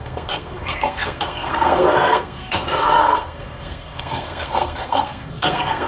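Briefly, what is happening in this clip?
Metal spatula stirring a thickening sauce in a kadai, scraping and clinking irregularly against the pan.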